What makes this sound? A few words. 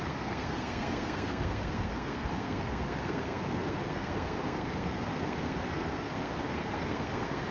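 creek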